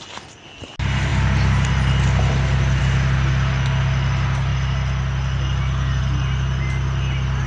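A few faint clicks, then about a second in a motor starts being heard abruptly, running steadily at an even speed as a loud low drone with a hiss above it.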